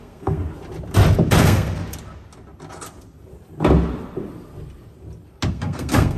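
Pneumatic Huck lockbolt tool installing huckbolt fasteners in sheet metal: a series of sharp, loud bangs at irregular intervals, each as the tool pulls and swages a fastener and snaps off its pin.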